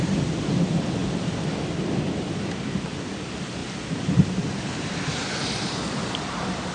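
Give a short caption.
Thunderstorm: wind and rain hissing.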